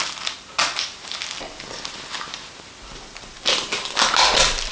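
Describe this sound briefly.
Sticky tape being pulled off the roll and pressed on, with crinkling and crackling in several separate bursts, as pink feather dusters are taped to a shirt.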